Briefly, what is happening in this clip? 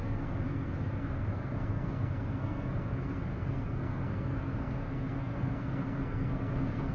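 Steady low drone of a ferry's engines and machinery under way: a deep rumble with a constant hum at one pitch on top, swelling slightly now and then.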